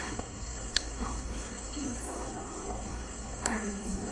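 Crickets chirring steadily in a continuous high tone. There is a sharp click about a second in, and another click with a brief low murmur of voice near the end.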